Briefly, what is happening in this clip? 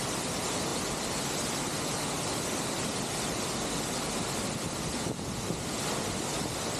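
Waterfall pouring close by: a loud, steady rush of falling water.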